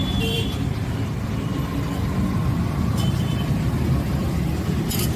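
Steady low rumble of road traffic, with a few faint metallic clinks of a steel ladle against the curry pot and serving bowls.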